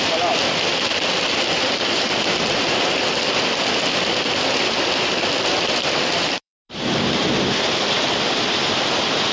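Heavy rain pouring onto wet paving stones, a steady dense hiss that drops out for a moment about six and a half seconds in.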